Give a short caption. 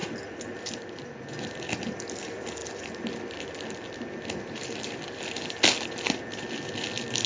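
Plastic courier mailer bag being crinkled and torn open by hand: a steady rustle broken by scattered sharp crackles and snaps of the plastic.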